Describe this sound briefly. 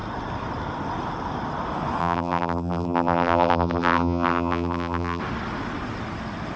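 A car driving past on the street.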